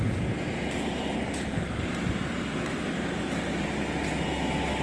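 Boat travel lift's engine running steadily while it lowers a fishing boat in its slings, a constant low drone.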